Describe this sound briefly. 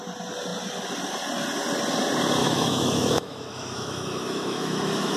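Passing road traffic: a small motor scooter's engine and tyre noise swelling as it passes close by, over the hum of other vehicles.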